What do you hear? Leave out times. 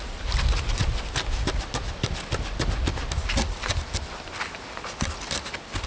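Irregular taps, knocks and scrapes of gloved hands, and later a short wooden stick, working moss into the gaps between the logs of a log wall.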